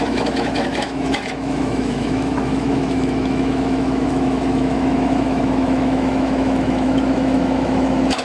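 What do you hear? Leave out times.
Wheeled excavator running steadily while working a hydraulic mowing bucket through a water-filled ditch: a constant mechanical rattle over a steady hum.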